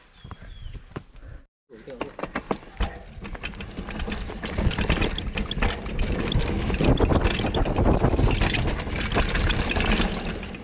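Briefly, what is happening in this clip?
Mountain bike riding down a bumpy dirt trail, picked up by a handlebar-mounted camera.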